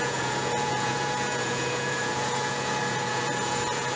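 Aircraft jet turbine running steadily: an even rush with a thin, high whine running through it.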